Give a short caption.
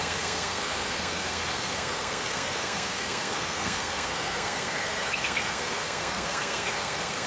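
Small forest waterfall splashing over rocks in a steady rush, with a steady high-pitched hiss over it. A Japanese bush warbler sings faintly a few times through the water noise.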